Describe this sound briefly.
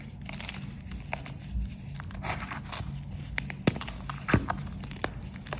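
Blocks of gym chalk dusted with holi powder being worked and crushed by fingers.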